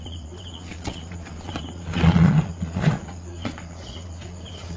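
Crickets chirping in repeated short high trills over a low steady hum. A brief muffled handling noise about halfway through, with a few faint clicks.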